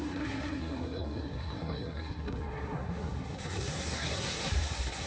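Low rumbling ambient soundtrack of an immersive projection show, played through the venue's speakers. A held low note sounds over the rumble and fades out about halfway through.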